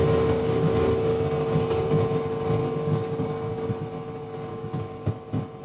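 Hum and hiss from a high-gain, distorted electric guitar patch on a BOSS GT-10 multi-effects processor, strings lightly muted. It fades gradually as the noise suppressor's threshold is turned up and the gate starts cutting the noise.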